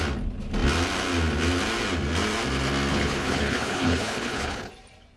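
Corded electric drill boring into a wall, its motor pitch rising and falling as it bites, with a short letup about half a second in. The drill stops about four and a half seconds in.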